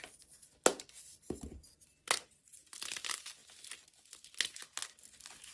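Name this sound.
gym chalk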